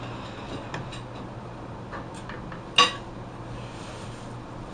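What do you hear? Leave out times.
Light metallic clinks from the metal claws and scissors being handled on a fleece fursuit foot.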